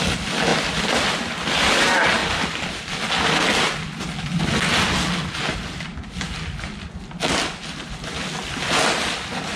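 Bubble wrap and plastic packaging crinkling and rustling in uneven bursts as a boxed metal trailing arm is unwrapped, with one sharp snap about seven and a half seconds in.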